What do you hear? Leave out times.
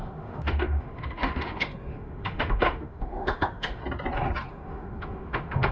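A PC case being taken apart by hand: a run of irregular clicks, rattles and knocks from the drive cage being handled and a screwdriver working screws out of the steel chassis.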